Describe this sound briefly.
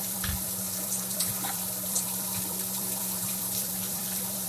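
Ground-beef burger patty frying in a cast iron skillet over a gas flame: a steady sizzling hiss, over a steady low hum, with a few light clicks and ticks.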